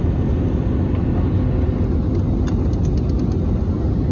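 Steady low roar of engine and airflow noise inside the cabin of an Airbus A320-family jet on final approach, heard from a window seat over the wing, with a faint steady hum.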